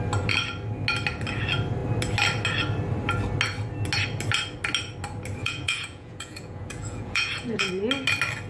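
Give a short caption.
Spoon clinking and scraping against a metal dish while scooping out beaten egg-white foam.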